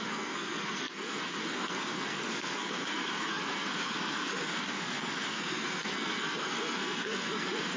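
Fast, swollen river running over rocks: a steady rush of water. A couple of sharp clicks stand out, about a second in and again about two and a half seconds in.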